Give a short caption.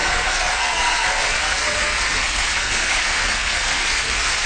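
Large audience applauding steadily, a dense wash of many hands clapping.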